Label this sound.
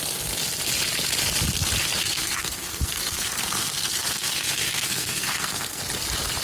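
water spray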